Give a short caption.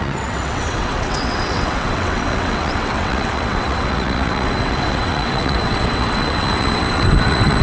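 Westbahn Stadler KISS double-deck electric train rolling slowly into the platform as it arrives, a steady running noise with a high whine that grows stronger.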